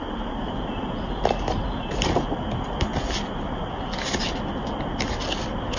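A few faint, short rustles and light taps as the paper pages of a picture book are handled and turned, over a low steady background hiss.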